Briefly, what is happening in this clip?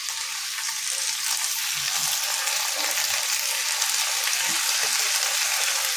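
Vegetables and tofu sizzling steadily as they are stir-fried in a nonstick wok, turned with a silicone spatula that gives a few soft knocks against the pan.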